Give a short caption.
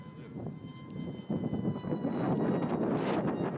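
Electric motor and pusher propeller of a Multiplex Funjet Ultra model jet whining high overhead.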